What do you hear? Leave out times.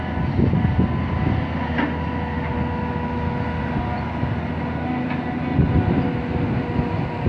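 Tracked hydraulic excavator's diesel engine and hydraulics running steadily with a steady tone as it digs and loads soil, louder at times under load.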